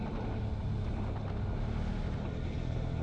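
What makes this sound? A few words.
ATV engine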